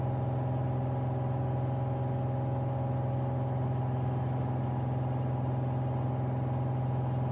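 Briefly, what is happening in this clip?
Single-engine propeller aircraft heard from inside the cockpit in a climb: a loud, steady engine-and-propeller drone with a constant hum.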